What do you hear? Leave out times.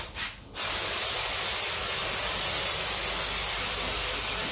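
Aerosol can of insecticide spraying in long hissing bursts.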